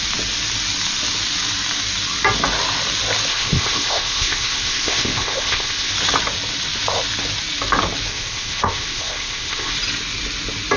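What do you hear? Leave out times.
Diced chicken, onion and bell peppers sizzling in oil in a nonstick wok, turned with a wooden spatula that scrapes and taps against the pan.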